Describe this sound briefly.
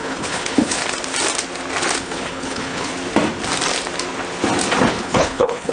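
Kraft-paper facing on R-15 fiberglass insulation batts crinkling and rustling as the batts are handled and pressed into the wall studs.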